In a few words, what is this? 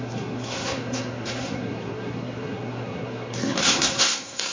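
MIG welder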